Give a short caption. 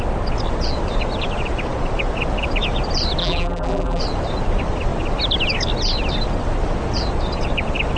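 Small songbirds calling and singing all through, in quick phrases of short high chirps and falling notes, over a steady low background rumble.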